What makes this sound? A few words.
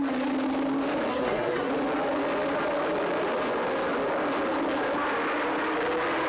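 race car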